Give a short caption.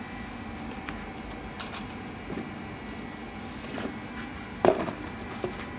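Handling noise from a wire-mesh cage and a hot glue gun.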